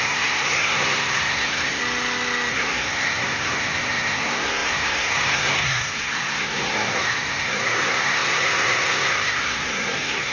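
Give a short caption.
Small-engine gas hedge trimmer running throughout.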